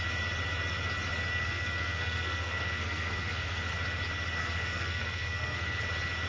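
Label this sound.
hum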